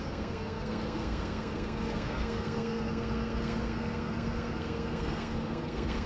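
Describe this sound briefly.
Inside a VDL SB200 Wright Pulsar 2 single-deck bus on the move.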